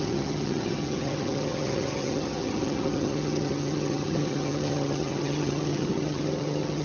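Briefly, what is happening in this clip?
Weaving loom machinery running steadily, a continuous mechanical hum with several steady tones and a few faint clicks.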